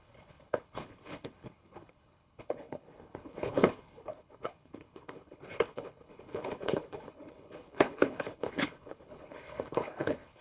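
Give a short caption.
Cardboard box flaps, paper inserts and a plastic accessory bag rustling and crinkling as they are handled, in irregular bursts with short pauses, mixed with sharp clicks and taps.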